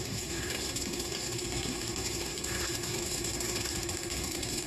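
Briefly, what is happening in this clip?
Flux-cored arc welding on a vertical butt joint: the welding arc crackling steadily with spatter as the bead is run up the groove.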